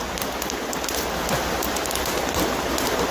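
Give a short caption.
Small wood campfire crackling, with irregular sharp pops over a steady rush of flowing river water.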